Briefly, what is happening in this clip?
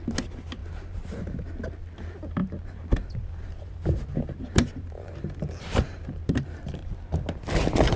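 A boat's canvas canopy side panel being handled and hooked onto small stainless steel hooks on the hull: scattered clicks and knocks of the fittings.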